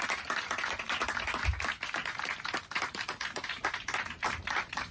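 Audience applause: many hands clapping in a dense, irregular patter, thinning a little toward the end.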